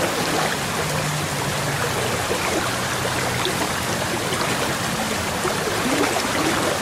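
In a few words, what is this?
stream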